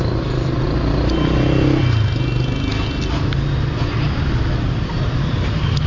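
Steady street traffic, mostly motorbike engines passing close by, with a few light clinks of a metal spoon on a plate near the end.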